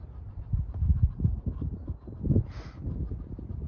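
Low, uneven rumbling and soft thumps of wind and handling noise on a handheld microphone, with a short hiss near three seconds in.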